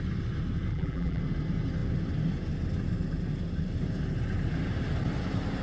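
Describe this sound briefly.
Case IH Axial-Flow combine running under load while harvesting wheat: a steady engine and threshing-machinery hum with a rushing noise.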